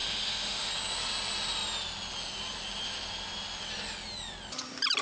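Electric drill running steadily, its motor whine drifting slightly in pitch, as a bolt hole in a skateboard deck is reamed wider so the bolt will slip through. It stops abruptly near the end, followed by a couple of short, loud, high squeaks.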